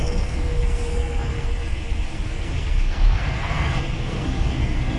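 A truck's engine and road noise heard from inside the cab as it drives in traffic: a steady low rumble, with a faint steady hum in the first two seconds and a brief louder swell about three seconds in.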